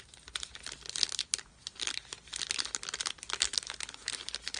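Clear plastic zip-top bag of small ink sample vials crinkling as it is handled and turned in the hands, in faint, irregular crackles.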